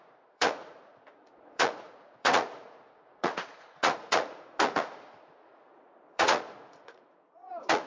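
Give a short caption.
Rifle shots at a shooting range: about fourteen sharp shots at irregular intervals, each trailing off in echo.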